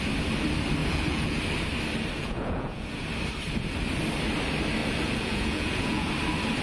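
Open-top freight wagons of an Indian Railways goods train rolling past close by: a steady, loud rumble of steel wheels on rail.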